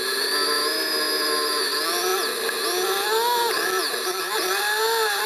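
Motorcycle engine running under way, its pitch rising and falling with the throttle and gear changes, with a sharp drop about two seconds in.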